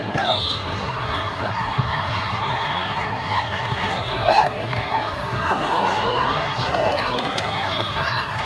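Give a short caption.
Sneakers squeaking on an indoor sport court and a volleyball being struck during a rally, over a steady hum of many voices in a large hall.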